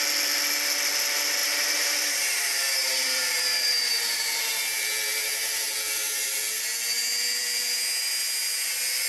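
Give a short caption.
Metabo angle grinder with a cut-off disc starting up and cutting through square steel tubing. It runs steadily.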